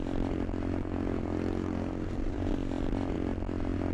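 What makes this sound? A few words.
motorcycle engine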